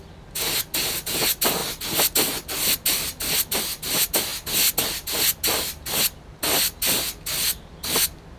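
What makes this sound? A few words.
spray gun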